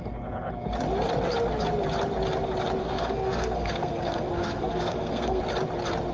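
Brother electric sewing machine running at a slow, steady pace, motor whirring and needle clattering as it stitches stretched elastic onto swimsuit fabric. The motor eases off near the start and picks back up about a second in.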